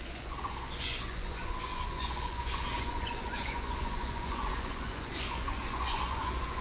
Birds singing, Binaural recordings, Sony PCM D50 + Soundman OKM II